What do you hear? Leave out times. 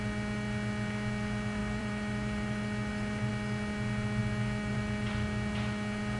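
Steady electrical mains hum: a low buzz with a stack of steady higher overtones, unchanging in level.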